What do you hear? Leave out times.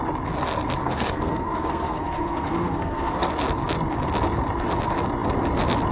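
Bicycle riding noise picked up by a handlebar-mounted camera: a steady rumble of tyres on the road and wind on the microphone.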